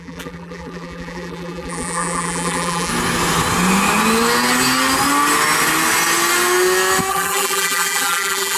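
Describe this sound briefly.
Angle grinder with a cut-off wheel cutting steel plate.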